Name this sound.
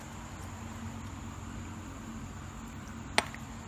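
room tone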